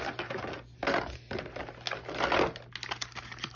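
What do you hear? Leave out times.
Thin clear plastic bags of game pieces (dice and plastic miniatures) crinkling as they are handled and squeezed.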